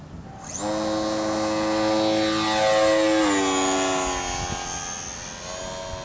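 A radio-controlled Cub model airplane's motor and propeller throttle up suddenly for a takeoff from grass, giving a loud, steady buzz with a high whine. Its pitch drops about three seconds in as the plane passes overhead, then it fades as the plane climbs away.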